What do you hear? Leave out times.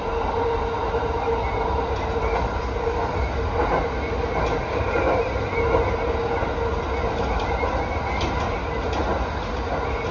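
An electric commuter train running steadily along the track, heard from inside the driver's cab. There is a constant rumble of wheels on rail, a held whine, and occasional clicks as the wheels pass over rail joints.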